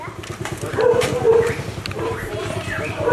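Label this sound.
voices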